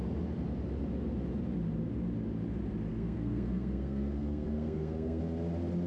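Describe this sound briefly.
Suzuki GSX-R600 sport bike's inline-four engine under way inside a parking garage.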